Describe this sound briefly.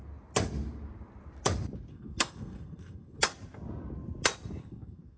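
Sledgehammer blows on a steel drift, knocking a pin out of a T-34/85's steel track.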